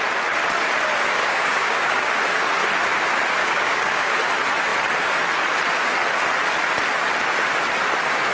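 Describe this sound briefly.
Large audience applauding steadily after a speech.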